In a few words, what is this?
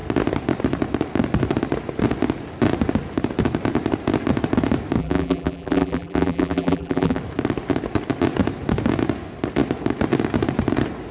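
fireworks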